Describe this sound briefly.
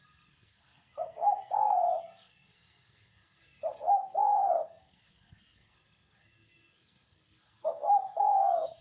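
Spotted dove (Javanese derkuku) cooing.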